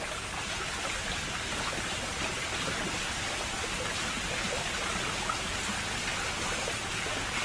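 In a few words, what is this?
water wheel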